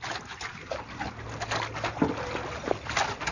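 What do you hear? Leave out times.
Small waves of Lake Zurich lapping and splashing at the shore, a steady wash broken by many small sharp splashes.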